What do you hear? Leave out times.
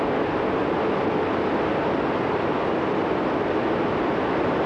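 Tidal rapids running at full flow: a continuous rush of whitewater that stays steady throughout, with a faint steady hum underneath.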